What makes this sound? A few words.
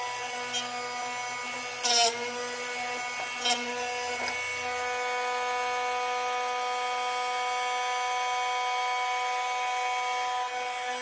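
drill bit sharpener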